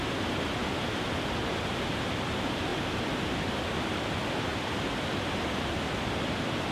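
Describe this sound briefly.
Small waterfall cascading over a rock ledge into a river: a steady, unbroken rush of water.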